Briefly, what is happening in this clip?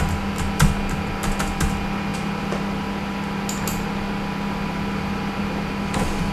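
Computer keyboard being typed on as a password is entered.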